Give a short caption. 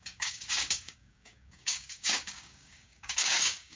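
Handling noise of a 12-gauge pump shotgun and slug shells being loaded at the bench: a string of light clicks and rustles.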